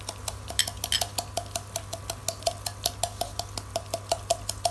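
Rapid, even knocking, about five knocks a second, from fish feed being crushed in a hard container. This tapping calls the goldfish to gather for feeding.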